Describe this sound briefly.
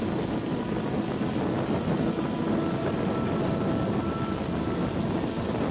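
Small propeller aircraft in flight: a steady rush of propeller and air.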